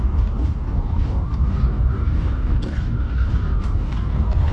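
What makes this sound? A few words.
siren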